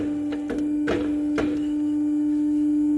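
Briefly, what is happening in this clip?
Steady single-pitched hum of a metalworking press's motor running.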